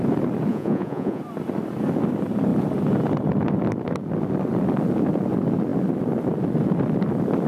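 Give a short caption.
Wind buffeting the phone's microphone while riding a 50cc moped along the street, with the moped's small engine running underneath.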